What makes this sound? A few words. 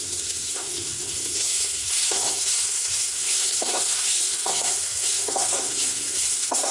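frying chicken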